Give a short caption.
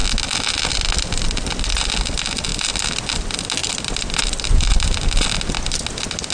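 Spruce-sap candle burning with a birch-bark wick, the resin crackling and spitting faintly in quick irregular ticks.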